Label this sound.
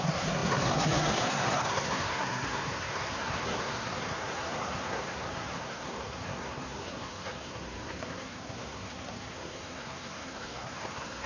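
stream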